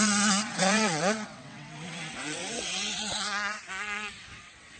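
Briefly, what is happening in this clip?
Dirt bike engines revving as riders pass, the pitch rising and falling sharply with the throttle.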